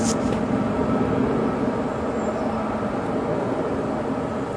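Steady low rumble of an Airbus A300-600ST Beluga's twin turbofan engines on approach to land. A brief scratch of camera handling comes right at the start.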